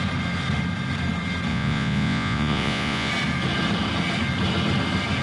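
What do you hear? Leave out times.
Played-back recording of a large protest crowd: a loud, steady roar of many voices with no single voice standing out.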